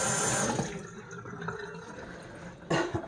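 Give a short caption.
Kitchen faucet running as a head of cabbage is rinsed under it.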